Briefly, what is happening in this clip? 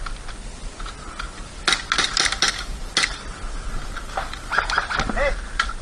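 Airsoft guns firing single shots.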